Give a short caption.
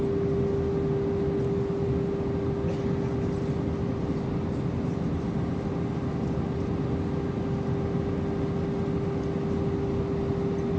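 Airbus A319 cabin noise from a window seat over the wing on descent: a steady rush of engines and airflow with a constant hum tone.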